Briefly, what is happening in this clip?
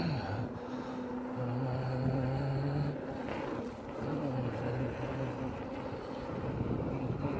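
Motor of a small ride-on vehicle running steadily as it travels, its hum shifting a little in pitch with speed, with wind rushing over the microphone.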